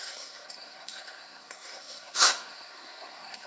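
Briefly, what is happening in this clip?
Close-miked eating of saucy instant noodles: wet mouth smacks, chewing and slurps.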